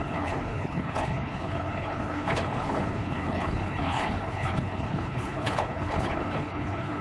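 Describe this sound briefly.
Peterbilt 340 crane truck's diesel engine running at idle.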